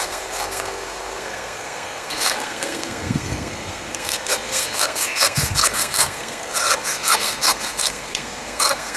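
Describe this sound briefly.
Kitchen knife cutting and scraping the skin off a whole pineapple.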